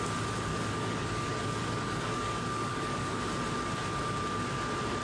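Steady roar of a commercial gas wok range and kitchen fans, with a thin, steady whine over it.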